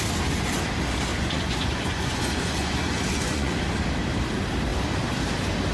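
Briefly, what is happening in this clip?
Freight cars rolling past at close range: a steady heavy rumble of steel wheels on the rails with clacking over the rail joints.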